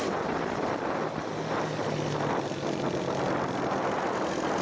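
Small motorcycle engines running steadily at road speed, mixed with steady rushing wind and road noise.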